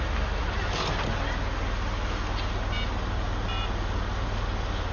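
Car engine idling steadily while the car waits at a car park barrier, a low even rumble with a short rustle about a second in.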